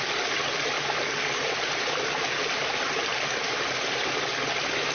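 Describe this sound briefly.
A forest stream running steadily, a continuous rush of water.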